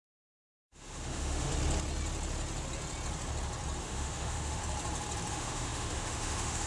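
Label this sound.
lorry engine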